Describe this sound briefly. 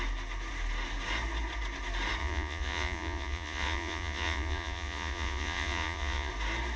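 Trabant two-stroke twin-cylinder engine running and revving, heard from inside the stripped race car's cab over a heavy low rumble.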